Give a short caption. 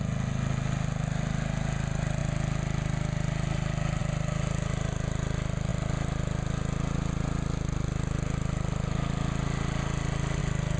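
3.75 horsepower Briggs & Stratton Sprint engine on a DR trimmer mower, a single-cylinder four-stroke, running steadily just after a cold start.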